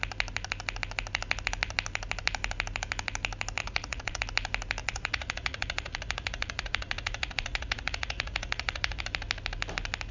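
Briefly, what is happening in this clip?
Fast, continuous typing on a mechanical keyboard fitted with linear switches lubed with Krytox 205g0: Gateron CAP Milky Yellow v2.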